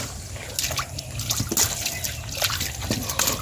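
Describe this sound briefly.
Irregular splashes and sloshing in shallow muddy water as hands grab at fish and the fish thrash in the mud.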